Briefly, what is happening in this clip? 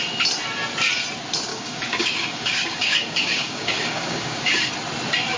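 Metal ladle scraping and clinking against a wok, again and again, over the steady hiss of a high-flame gas burner and sizzling oil.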